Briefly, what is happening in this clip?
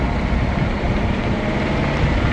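Wind buffeting the microphone and road and engine noise from a Mercedes van driving along, picked up from a camera held outside the driver's window; a steady, loud rush.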